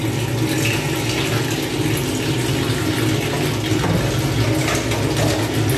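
Kitchen tap running steadily, filling the sink with hot water.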